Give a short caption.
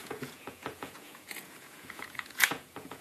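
Handling noise of corded headphones and their cables being pushed into the foam cutouts of a Pelican 1450 hard case: rustling with scattered small clicks and knocks.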